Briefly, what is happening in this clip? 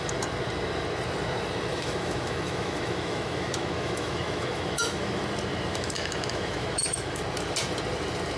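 Steady machinery hum with scattered light clicks and clinks of hand tools on metal as wires are fastened to a small condenser fan motor.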